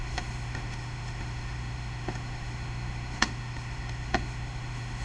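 Solder melting under a soldering iron tip on a circuit board's pins: a few faint, irregular ticks over a steady low hum, the strongest a little under three and a half seconds in.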